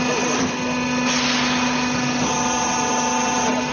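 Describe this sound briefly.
Sheet curving machine running with a steady hum as it slowly bends corrugated metal roof sheets into a curve.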